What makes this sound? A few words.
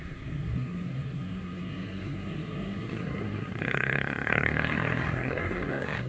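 motor vehicle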